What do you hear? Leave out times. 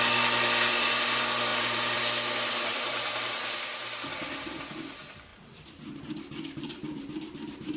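Homemade 2x72-inch belt grinder running with the steel blade of an old meat cleaver pressed against the belt: a loud, steady grinding hiss over the motor's hum.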